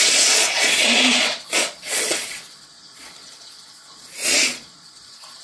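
A person blowing their nose hard: one long noisy blast of about a second and a half, then a few shorter blows, the last about four and a half seconds in.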